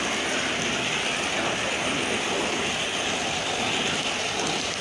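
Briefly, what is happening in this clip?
HO-scale model train running along the track, heard through a camera riding on the car: a steady rolling noise of the wheels on the rails.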